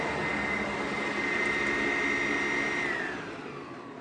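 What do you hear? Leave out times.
Two Sanitaire upright vacuum cleaners running together with a steady high whine.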